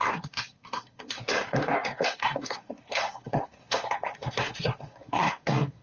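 Foil-wrapped hockey card packs crinkling and rustling in the hands in a quick, irregular run of crackles as they are taken from the box and stacked, with two louder crackles near the end.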